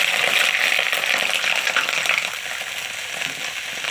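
Cauliflower florets frying in hot oil in a kadhai: a dense sizzle full of fine crackles. It is loudest for the first couple of seconds, then eases off a little.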